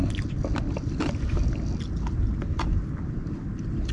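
Someone eating crisp fried white perch: irregular, sharp crunching clicks from chewing and handling the fish, over a steady low rumble in the background.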